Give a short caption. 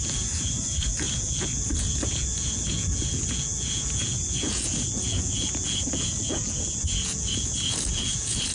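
Worn rear wheel hub bearing from a 2007–2009 Honda CR-V being turned by hand. It gives a faint grinding rasp with scattered light clicks, the sign of the failed bearing behind the wind-up noise on the road. A steady high-pitched buzz runs underneath.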